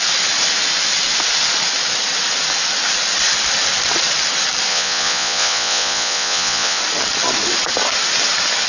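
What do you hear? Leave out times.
Sliced peppers and red onion sizzling in a frying pan set on a campfire's hot coals.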